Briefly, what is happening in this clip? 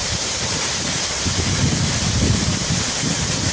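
Steady rushing hiss of falling and flowing water from the Bigăr waterfall's thin streams, running low after a long drought, and the shallow rapids of the river below. The sound is brighter toward the top and breaks off briefly a few times.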